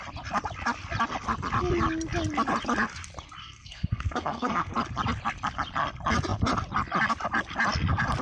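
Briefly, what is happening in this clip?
A duck feeding on watermelon, its bill dabbling and chomping in rapid wet clicks and smacks, in spells with a few short breaks.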